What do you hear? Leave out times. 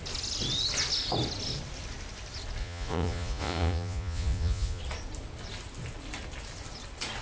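A wooden spatula stirring and scraping thick minced-meat tomato sauce around a non-stick frying pan.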